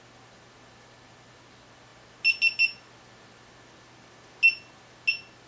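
Small handheld recording device beeping as it is switched on and its buttons are pressed: three quick high beeps about two and a half seconds in, then two single beeps near the end.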